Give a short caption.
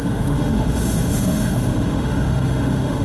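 Steady low car rumble heard inside the car's cabin.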